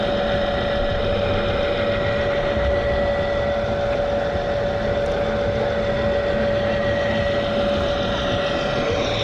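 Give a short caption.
Steady, constant-pitched whine of a radio-controlled model's electric hydraulic pump running continuously.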